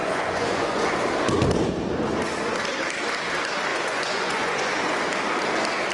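A thrown aikido partner's body lands on the mats with a single thud just under one and a half seconds in. A steady murmur of a large crowd in a big hall runs underneath.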